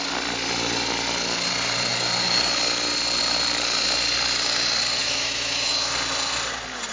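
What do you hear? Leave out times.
Outrage 550 electric RC helicopter flying.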